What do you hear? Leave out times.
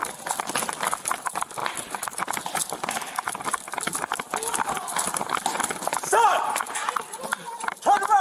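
Running footsteps pounding on a hard store floor with the body-worn camera jolting and rubbing at each stride, a fast run of thuds and rustle.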